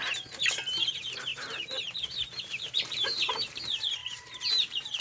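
A crowded flock of chickens and young chicks feeding: rapid, high peeping and clucking, several calls a second, with a few sharp taps of beaks pecking maize and rice from a small metal cup.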